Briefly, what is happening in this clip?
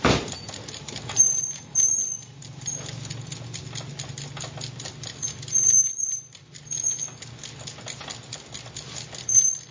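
Meat cleaver chopping a roast chicken on a wooden chopping block: a few sharp, spaced-out chops. Short high chirps repeat in clusters throughout.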